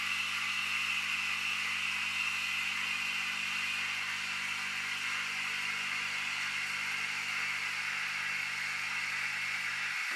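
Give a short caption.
Sage (Breville) Oracle Touch espresso machine: the automatic steam wand hisses steadily as it froths milk in a steel jug, over the low hum of the espresso pump pulling a shot.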